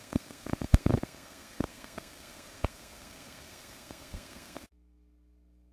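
Static-like hiss with scattered sharp clicks and pops, an old-film crackle effect; the pops cluster about half a second in. It cuts off abruptly about four and a half seconds in, leaving near silence with a faint low hum.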